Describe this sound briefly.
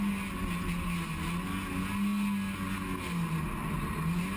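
Touring race car's engine, heard from inside the stripped cabin, running hard at high revs.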